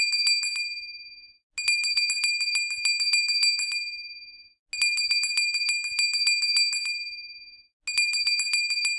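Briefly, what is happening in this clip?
Hand bell shaken rapidly.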